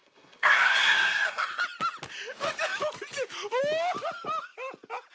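Panicked screaming. A loud, held scream comes about half a second in, followed by a run of short yelps and rising shrieks.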